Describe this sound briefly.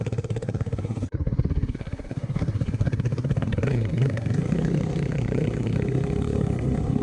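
Yamaha WR450F snowbike's single-cylinder four-stroke engine running under load through powder, its pitch rising and falling with the throttle.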